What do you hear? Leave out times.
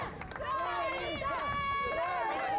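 A group of men shouting and chanting together in celebration.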